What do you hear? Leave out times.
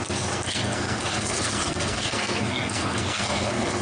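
A hand sprinkling salt onto a whole cleaned fish on a stone slab and rubbing it into the scaled skin: soft rubbing and handling noises.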